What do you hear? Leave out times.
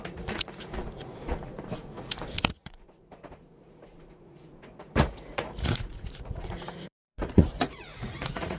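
Camera handling noise: close knocks, clicks and rubbing against the microphone.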